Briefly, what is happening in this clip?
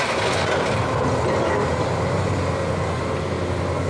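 Caterpillar 329E hydraulic excavator running under load with a steady whine, its demolition jaw crunching and tearing at concrete block and sheet metal, with repeated crashes and clatters of falling debris.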